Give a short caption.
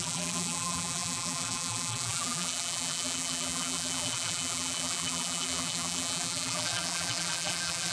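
DeWalt cordless drill boring holes in a car's rear tag panel for rivet nuts.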